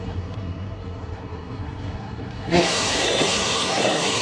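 KillaCycle electric drag motorcycle doing a burnout: about two-thirds of the way in, a sudden loud, wavering high squeal starts and keeps going as the rear tyre spins. A low steady hum comes before it.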